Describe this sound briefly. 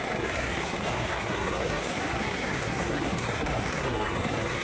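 Long strings of firecrackers going off without a break.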